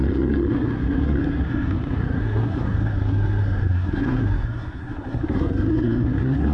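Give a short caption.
Off-road vehicle engine running under load as it is ridden.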